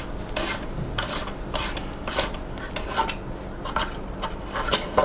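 Plastic butt cap on a CO2 air rifle's stock being twisted and pulled out to open the CO2 compartment: faint rubbing and scraping with small clicks.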